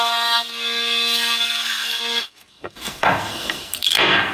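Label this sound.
oscillating multi-tool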